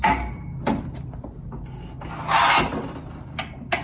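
A stack of paper being handled and set into the clamp of a perfect binder: a sharp knock about a quarter second in, a fainter knock soon after, a short rustling scrape of paper around the middle, and a click near the end, over a low steady hum.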